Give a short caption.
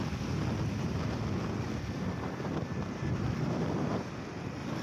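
Wind rushing and buffeting over the microphone of a camera on a moving road vehicle, with road and engine noise underneath; the rumble swells and dips.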